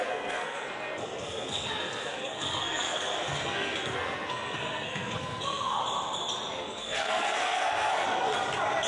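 Basketball game in a gymnasium: a ball bouncing on the hardwood court amid crowd chatter that echoes in the hall, the crowd noise growing louder about seven and a half seconds in.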